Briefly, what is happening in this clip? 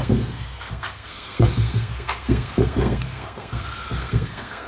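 0000-grade steel wool rubbed back and forth over a waxed pine tabletop, working the wax in: irregular scrubbing strokes with dull knocks as the hand presses on the wood.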